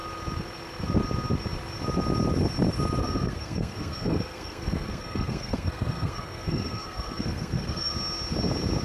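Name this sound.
back-up alarm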